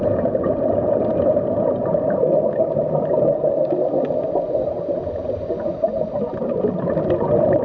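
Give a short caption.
Steady underwater ambience: gurgling, bubbling water over a low drone.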